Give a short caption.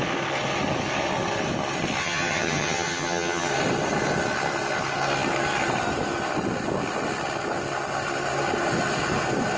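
Light single-rotor army helicopter hovering low over the water, its rotor and turbine engine making a loud, steady drone throughout.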